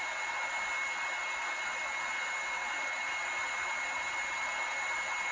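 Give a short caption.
Steady rushing noise with a constant high-pitched whine, like a small motor running.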